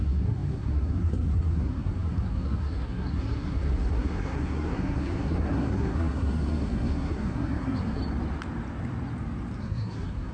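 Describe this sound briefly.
Outdoor ambience with a low steady rumble. A vehicle passes at a distance.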